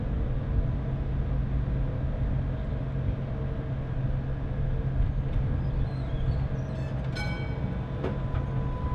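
Standing B2-class articulated tram with its on-board equipment humming steadily. About seven seconds in comes a short ringing ding, and a steady high tone starts near the end.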